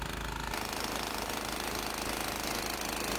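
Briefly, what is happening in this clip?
Toro Power Max 828 two-stage snowblower's engine running steadily under load as it cuts through deep, heavy wet snow.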